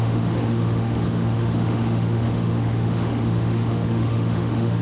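Steady drone of a Cessna T303 Crusader's twin turbocharged six-cylinder engines and propellers at cruise power, heard inside the cabin: a strong, even low hum under a constant airflow hiss.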